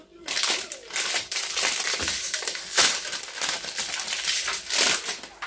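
Soft plastic packaging crinkling and rustling as it is handled and opened, with one sharp snap about three seconds in.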